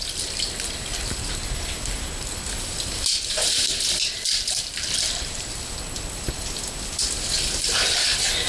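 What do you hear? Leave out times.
Water dripping and splashing in a muddy cave passage: irregular drips and sharp splats.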